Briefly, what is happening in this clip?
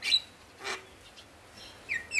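Male Javan myna singing in bursts of rapid chattering chirps and clicks.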